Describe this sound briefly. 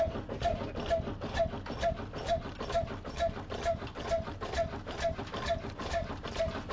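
Old Indian-made copy of a Ruston horizontal engine with a big flywheel, running steadily.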